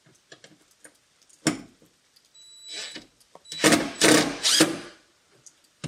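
Cordless drill working into the sheet-metal rear cargo door of a Ram ProMaster van while the upper storage panel is fixed with sheet metal screws. It whirs lightly and then runs under load in a few short bursts just past the middle. There are clicks and a sharp knock before it.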